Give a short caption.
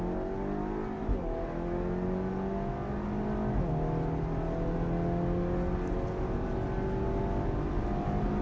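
Audi A4 B9 allroad with a stage 2 tune, catless downpipe and straight-piped Vibrant resonator and muffler exhaust, accelerating hard through the gears as heard from inside the cabin; the engine note climbs and drops back at each upshift.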